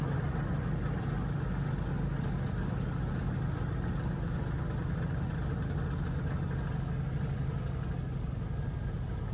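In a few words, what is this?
airplane engine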